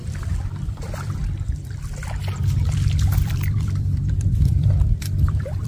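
Water splashing and trickling in small irregular bursts over a steady low rumble.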